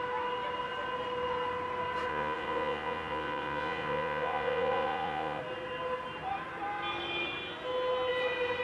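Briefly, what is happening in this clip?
Car horns honking in long held blasts, several overlapping, the kind of horn-blowing heard from a football victory motorcade.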